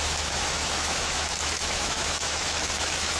Vyžuonos, Lithuania, raining
it's raining in so-called "Gallows" wood...